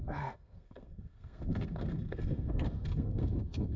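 Scrambling over rocks: a dense run of clicks, knocks and scrapes from hands, boots and trekking poles on granite, with rustling and a low rumble on the microphone, starting about one and a half seconds in.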